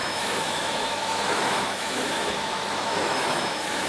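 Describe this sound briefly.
Hoover Discovery bagless cylinder vacuum cleaner running at full power while its floor nozzle is pushed back and forth over carpet, the suction noise swelling with each stroke.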